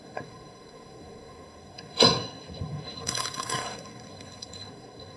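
A knife clinks sharply once on a plate, ringing briefly, and about a second later comes a short crackly crunch of biting into toast spread with crunchy peanut butter.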